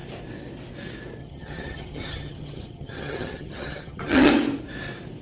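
A man breathing hard in short noisy exhales while flexing, with one loud forceful exhale about four seconds in.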